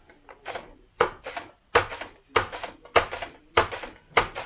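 Whole onion being pushed back and forth across the blade of a Mueller adjustable mandoline slicer, each pass a short slicing scrape. The strokes come at a steady rhythm, about one every half second or so, starting faint about half a second in.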